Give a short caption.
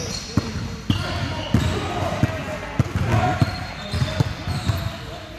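Basketball bouncing on a hardwood gym floor as players dribble during a game, with repeated thuds throughout. Indistinct calls from players and spectators ring out several times in the large hall.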